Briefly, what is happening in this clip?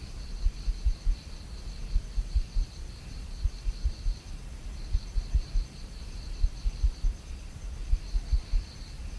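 Background insects, cricket-like, chirring steadily at two high pitches with a couple of short breaks, over faint irregular low thumps in the recording.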